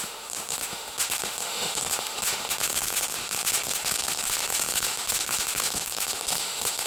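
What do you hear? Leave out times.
Two Weco Fire Fantasy "Domino" ground fountains burning side by side: a steady hiss of spraying sparks.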